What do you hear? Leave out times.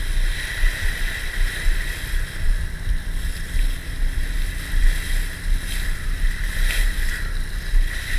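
Water and wind rushing past a helmet camera on an inflatable tube towed behind a boat, a steady noisy rush with low rumble.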